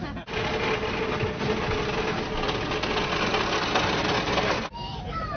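A small motor running steadily with a constant hum for about four seconds. It starts abruptly about half a second in and cuts off abruptly near the end.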